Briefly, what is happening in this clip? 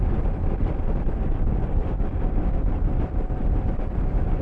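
Motorcycle ridden at a steady road speed: wind rushing over the microphone, with a steady engine note underneath.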